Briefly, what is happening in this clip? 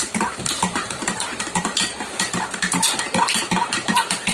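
Eating sounds.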